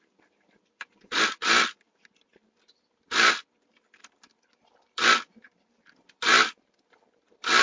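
Electric sewing machine stitching in short bursts, each a quick rattle of a few stitches, about seven of them with pauses between as the padded mitt is turned under the needle.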